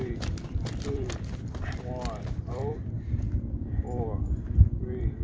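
Quick running footfalls of a sprinter in a resistance harness on dry dirt and grass, stopping about three seconds in. Short falling-pitch vocal sounds recur throughout, and there is a single heavier thump near the five-second mark.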